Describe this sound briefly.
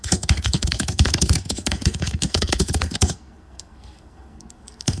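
Computer keyboard typing in bursts of rapid key clicks.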